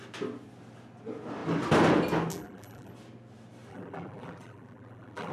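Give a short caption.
Rusty sheet-metal truck nose banging and rattling against its mounts as it is pushed and shifted into place, in about half a dozen bursts of clanks with quieter gaps between. The nose is catching on a new bracket.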